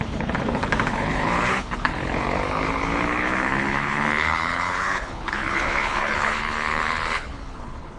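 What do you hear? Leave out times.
Yamaha RX100's single-cylinder two-stroke engine running as the bike is ridden, its revs climbing and falling several times, with brief dips between the climbs.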